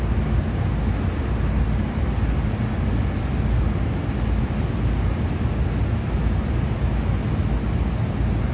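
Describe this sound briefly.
Steady low roar of city background noise, even throughout with no distinct events.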